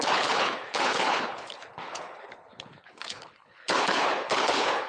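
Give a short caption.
Rapid 9mm pistol fire from a CZ Accu-Shadow 2: quick strings of shots, many in close pairs, each with a short echo.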